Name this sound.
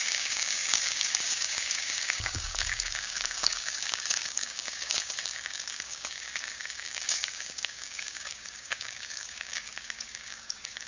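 frying bacon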